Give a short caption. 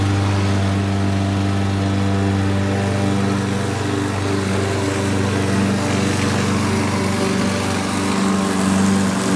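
Craftsman gas push mower's single-cylinder engine running steadily while cutting grass, its low note shifting a little now and then.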